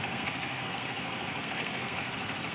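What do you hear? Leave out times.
Kubota diesel engine running steadily at an even idle-like speed, a constant low mechanical drone, the generator powering the amplifier rack.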